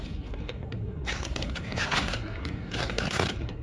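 Plastic crinkling in three short bursts as it is handled, starting a little over half a second in.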